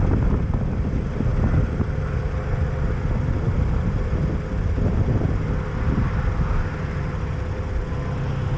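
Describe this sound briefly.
Car engine running at speed with tyre and wind noise while driving laps of a wet race circuit.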